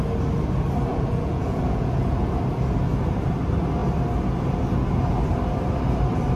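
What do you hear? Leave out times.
Inside a BTS Skytrain electric metro car running along the elevated track: a steady low rumble of wheels on rail, with a thin whine from the motors over it.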